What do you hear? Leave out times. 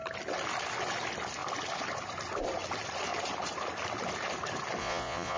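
Muddy water sloshing and trickling as a hand swishes a toy around in a tub.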